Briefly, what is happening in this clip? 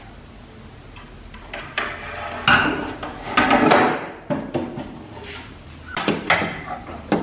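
Hard plastic parts of a steam fan's housing being handled and fitted together: irregular clicks, knocks and scraping, with a screwdriver working a screw into the plastic.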